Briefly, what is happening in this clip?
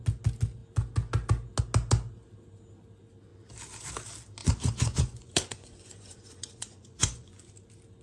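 Quick runs of clicks and taps from hands handling foil-wrapped candy. Later, the foil wrapper of a chocolate egg crinkles and tears as it is peeled off.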